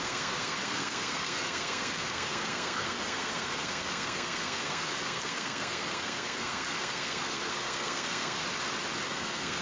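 Steady rain falling, an even hiss with a few faint, scattered drop ticks.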